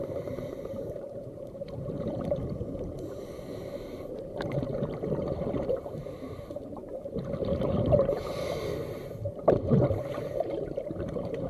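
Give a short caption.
Scuba breathing heard underwater: a regulator hissing on each inhale and bubbles gurgling out on each exhale, in slow repeated cycles over a low rumble.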